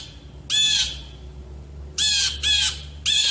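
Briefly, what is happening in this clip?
Blue jay giving harsh, screeching jay calls.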